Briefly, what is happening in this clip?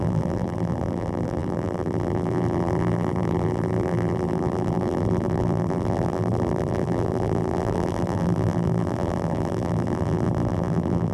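Supercharged 6.2-litre V8 of a Camaro ZL1 1LE heard from inside the car under hard track driving, its pitch rising as it pulls through the gears.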